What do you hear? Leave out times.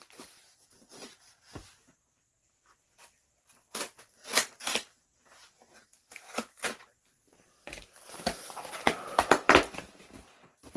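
Cardboard comic-book mailer being handled and torn open: scattered short scrapes and rips.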